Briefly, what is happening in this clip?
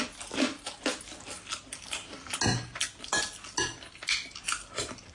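Fingers scraping and tapping on a ceramic plate while eating rice and fish by hand: scattered light clicks and clinks, some with a short ring, along with small eating sounds.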